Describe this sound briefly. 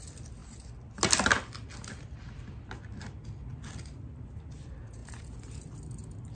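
Potting soil being scooped with a plastic scoop and worked in around plants by hand: soft scrapes, rustles and scattered light clicks.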